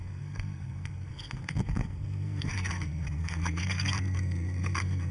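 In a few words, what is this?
vehicle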